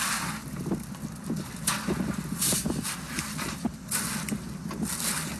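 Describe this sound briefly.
A transit mixer truck's engine running steadily.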